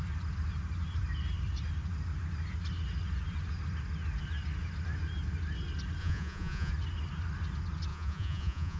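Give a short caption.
Outdoor bush ambience.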